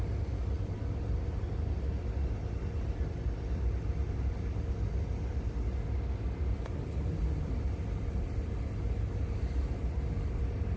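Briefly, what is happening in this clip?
A freight train's cars rolling steadily past on the track, a continuous low rumble of wheels on rail.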